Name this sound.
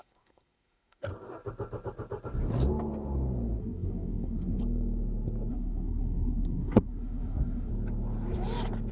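car engine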